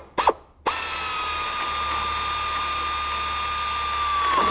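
Sioux Tools pneumatic air drill drilling through an aluminium wing rib and flaperon bracket. It gives two quick short bursts, then a steady high whine with hiss for about four seconds. The whine dips briefly in pitch just before it stops.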